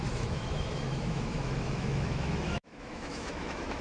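Steady rush of running water, with a sudden brief dropout about three seconds in.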